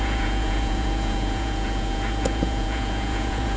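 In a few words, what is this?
controller buttons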